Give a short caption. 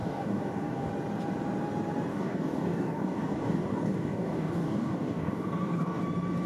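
Cabin noise of an Airbus A330-300 on the ground, with a steady rush from the jet engines and airframe.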